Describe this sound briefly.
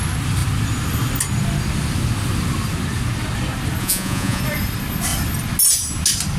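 Steady rumble of street traffic.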